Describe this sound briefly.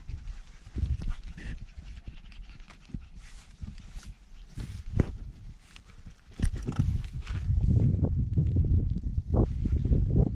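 Weimaraner puppies panting.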